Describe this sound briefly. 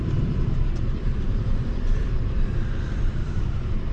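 John Deere tractor engine running steadily under ploughing load, heard from inside the cab.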